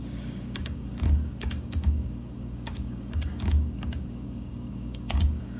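Keys of a TI-89 Titanium graphing calculator pressed one after another: a dozen or so faint, irregular clicks, some with a soft thud.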